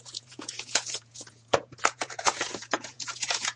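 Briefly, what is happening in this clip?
Upper Deck SPx hockey card packaging being torn open and handled: a dense, irregular run of crinkling, crackling and snapping from the wrapper and the cardboard box.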